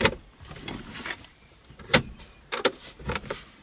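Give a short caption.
Scattered sharp clicks and knocks of hard plastic trim as the gear selector lever is moved and the selector cover is handled and clipped back on in a 1986 Peugeot 305's console.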